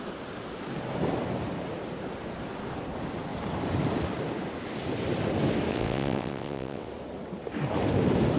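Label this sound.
waves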